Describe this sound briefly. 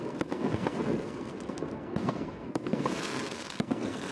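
Consumer firework cake firing a rapid run of shots, each a sharp bang as a shell bursts, over a continuous hiss and crackle of burning effects.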